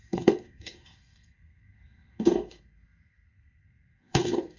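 Metal hand tools clinking and clattering in three short bursts as they are rummaged through.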